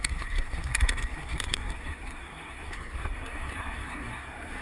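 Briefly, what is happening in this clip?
Mountain bike rattling and knocking over rocky singletrack, heard from a helmet-mounted camera.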